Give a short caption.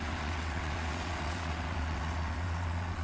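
Heavy diesel engine of earthmoving machinery running steadily with a deep hum.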